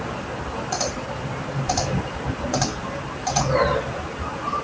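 Five faint clicks of a computer mouse, roughly a second apart, over near silence.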